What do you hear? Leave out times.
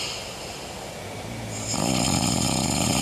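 A sleeping man snoring.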